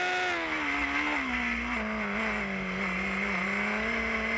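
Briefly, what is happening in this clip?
Formula SAE race car's engine, heard from the car itself, revving up and down continuously as the car accelerates and slows through a cone course; the pitch climbs and falls several times.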